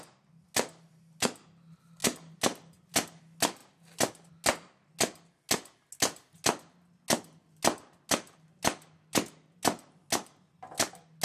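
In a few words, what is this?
paintball gun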